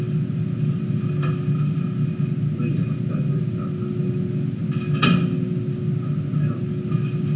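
Steady low rumble of room machinery with a constant hum, and a single sharp click about five seconds in.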